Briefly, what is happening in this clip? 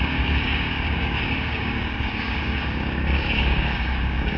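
Dirt bike engine running under way, its pitch rising and falling with the throttle a couple of times, with a steady low wind rumble on the helmet-mounted microphone.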